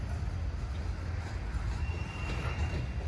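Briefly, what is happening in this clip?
Freight train of hopper cars rolling past at steady speed: a continuous low rumble of steel wheels on the rails.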